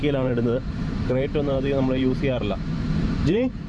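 Mostly people talking inside a car, over the steady low hum of the car's engine. A short rising sound comes near the end.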